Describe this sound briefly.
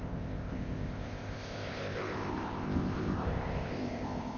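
A motor engine passing by, over a steady low hum.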